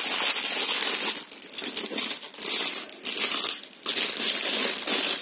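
Plastic packaging crinkling and rustling as it is handled and opened, with a few brief lulls.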